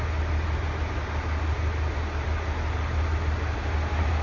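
KiHa 40-series diesel railcar idling at a station platform, a steady low engine rumble.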